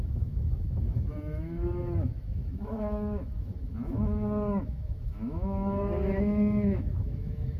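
Cattle mooing: four calls, starting about a second in, the last one the longest, held about a second and a half.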